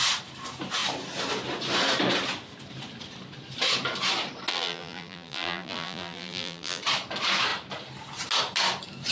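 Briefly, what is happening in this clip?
Irregular scrapes and clinks of metal hand tools working sand-cement mortar and striking metal mortar pans.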